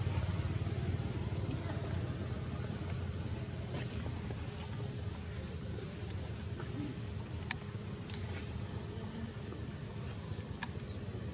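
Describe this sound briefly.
A steady, high-pitched insect trill that goes on without a break, over a constant low rumble of background noise.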